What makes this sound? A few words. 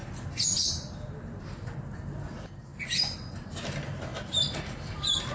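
lovebird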